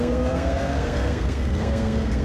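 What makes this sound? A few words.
car engine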